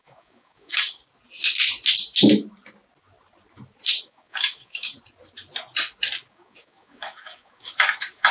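Crisp crinkles and rustles of a smartphone's plastic protective film and paper packaging being handled, in short bursts, with a soft knock about two seconds in as the phone is laid on the table.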